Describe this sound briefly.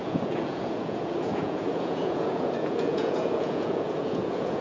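Steady city street noise.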